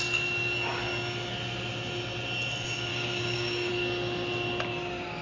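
Table saw running, its blade spinning with a steady whine. Near the end the pitch starts to fall as the saw winds down.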